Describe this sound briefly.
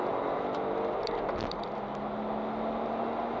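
Audi S4 B5's 2.7-litre twin-turbo V6 heard from inside the cabin under hard acceleration.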